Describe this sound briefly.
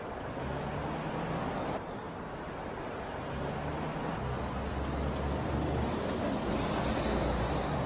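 Loud road traffic at a roadside, with heavy vehicles running and passing.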